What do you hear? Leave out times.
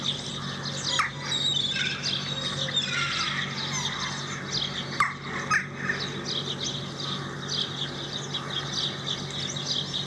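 Many birds calling at once: a dense, unbroken chatter of short calls and quick pitch glides, over a steady low hum.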